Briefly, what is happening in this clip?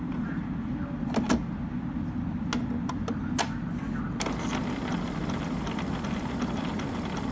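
Epson L385 inkjet printer beginning a head-cleaning cycle.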